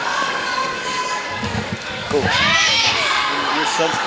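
Basketball game sounds on a gym's hardwood court: a ball dribbling as a quick run of low thuds about halfway through, then sneakers squeaking in short chirps that rise and fall.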